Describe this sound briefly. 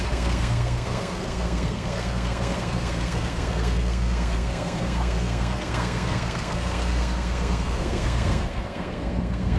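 Suzuki 300 V6 four-stroke outboard running steadily under way, with water rushing in the wake and wind on the microphone.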